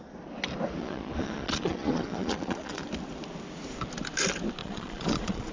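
Shoes and hands scuffing and scraping on rock and loose dirt while climbing down a cliff, with scattered sharp knocks and scrapes close to the camera.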